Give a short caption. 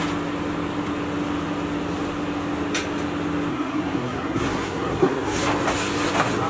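Steady machine hum with a constant low tone, from kitchen equipment running. A few short metallic clinks.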